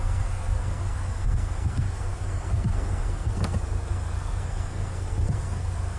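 Steady low electrical hum from the recording setup, with a handful of light clicks from keyboard typing and mouse clicks, the sharpest a little before the middle.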